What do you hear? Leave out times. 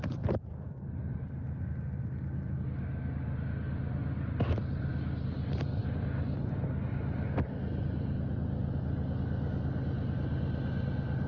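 Diesel locomotives at the head of an approaching freight train, a steady low engine drone that grows gradually louder as they near, the engines working hard under dark exhaust. Several sharp clicks stand out above the drone.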